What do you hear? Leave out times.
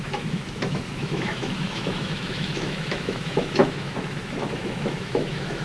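Steady low hum with scattered light clicks and knocks at irregular intervals, from small cockpit items such as the microphone being picked up and handled.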